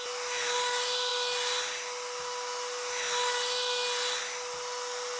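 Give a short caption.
Trim router running with a steady high whine.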